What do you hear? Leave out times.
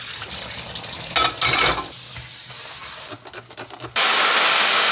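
Dishes and a metal pot clattering in a stainless-steel sink.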